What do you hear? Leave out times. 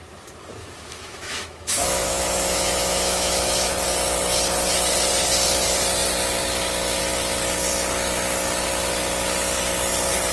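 Airbrush kit's small compressor running with a steady hum and a hiss of air spraying temporary ink through the airbrush.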